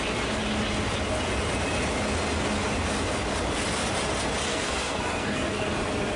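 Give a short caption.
Enclosed autorack freight cars rolling past close by: a steady noise of steel wheels running on the rail, with some clatter.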